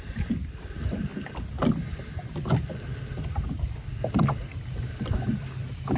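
Fishing boat sitting on the water: a steady low rumble with light knocks against the hull every second or so.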